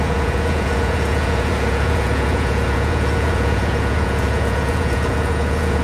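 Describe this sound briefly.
Transit bus at freeway cruising speed, heard from inside the passenger cabin: the steady drone of its Detroit Diesel Series 50 EGR engine mixed with road and tyre noise.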